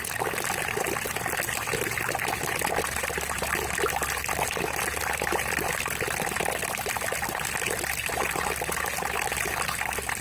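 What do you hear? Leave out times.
Steady rain falling, with many close raindrops ticking as they hit.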